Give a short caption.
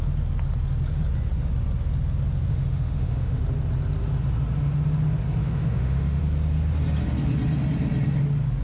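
Hot rod and street rod engines running as cars drive slowly past one after another, the engine pitch rising briefly a few times.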